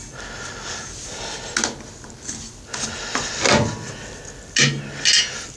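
A few light clicks and knocks as a small paper air filter element is pulled off its stud and out of a plastic small-engine air cleaner housing, the loudest a little past halfway.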